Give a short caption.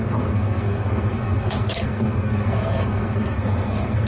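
Pumpkin flesh being scraped out of a whole pumpkin, with a few sharp clicks and taps of the utensil against the shell over a steady low hum.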